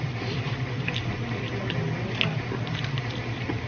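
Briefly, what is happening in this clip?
Close-up eating sounds of a person chewing roast chicken with their hands: wet mouth clicks, lip smacks and soft chewing, with one sharper click late on. A steady low hum runs underneath.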